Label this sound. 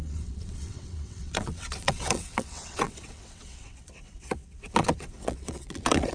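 plastic trim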